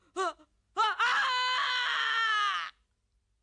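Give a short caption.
A character's voice from an anime film soundtrack: a short gasp.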